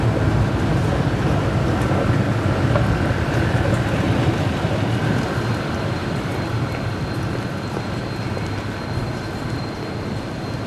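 Steady rumbling ambience of an underground MRT station concourse. It eases slightly about halfway through, when a thin, high steady tone comes in.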